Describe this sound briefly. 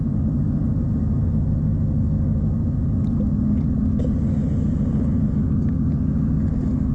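Strong blizzard wind buffeting an action camera's microphone: a loud, steady low rumble.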